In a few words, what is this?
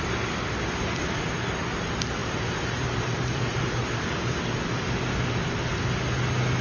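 engine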